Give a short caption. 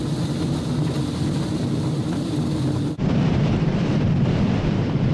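Strong wind buffeting the microphone: a loud, rough rumble.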